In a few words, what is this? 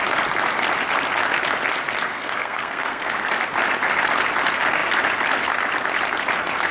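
applause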